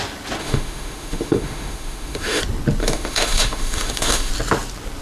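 Plastic wrapping on a sealed Panini Obsidian football card box crinkling and tearing as the box is handled and opened, a string of faint short crinkles and taps.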